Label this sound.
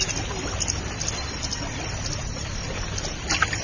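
outdoor ambience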